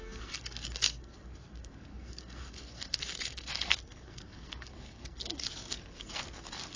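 Shih Tzu tearing and chewing dry fallen leaves, an irregular run of crisp crackles and rustles, two of them sharper about half a second in and about three and a half seconds in.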